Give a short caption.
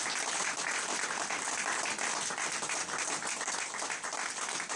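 Audience applauding, many people clapping their hands at once.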